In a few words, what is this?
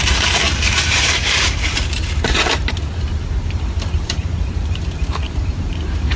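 food wrapper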